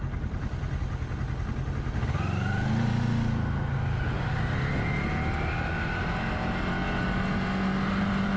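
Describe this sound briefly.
1982 Yamaha XS400 Maxim's air-cooled parallel-twin engine pulling hard under acceleration.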